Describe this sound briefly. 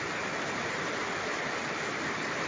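Heavy rain pouring down steadily on a street, with water running off the pavement, an even hiss.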